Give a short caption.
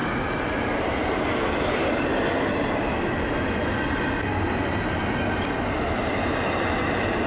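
Double-stack container freight train rolling past close by, a steady, unbroken rumble of wheels on rail.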